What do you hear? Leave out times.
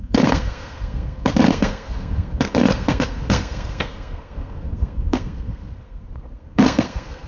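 Senatore Fireworks daytime aerial shells bursting overhead: a long, irregular run of sharp, loud bangs, often in quick clusters, over a continuous echoing rumble.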